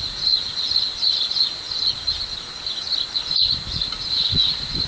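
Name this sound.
insects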